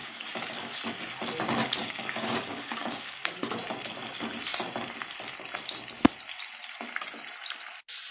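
Shallots and dried red chillies sizzling in hot oil in an aluminium kadai, with a steel ladle scraping and clicking against the pan as they are stirred. A single sharp clink of the ladle on the pan about five and a half seconds in, after which the frying is quieter.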